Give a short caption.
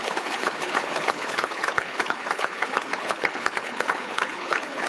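Large theatre audience applauding steadily for curtain calls.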